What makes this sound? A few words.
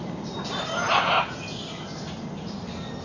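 animal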